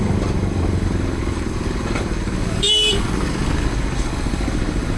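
Road traffic passing close by: a vehicle engine runs with a steady low rumble, and a vehicle horn gives one short toot about three seconds in.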